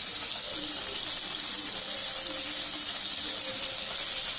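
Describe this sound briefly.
Prawns shallow-frying in hot oil in a pan: a steady, high sizzling hiss.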